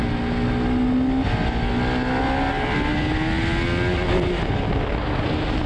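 Motorcycle engine accelerating through the gears: its pitch climbs steadily, dips briefly at about three gear changes, then climbs again.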